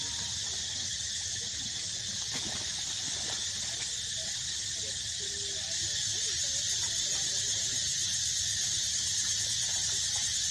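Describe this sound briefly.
A steady, high-pitched insect chorus, even and unbroken.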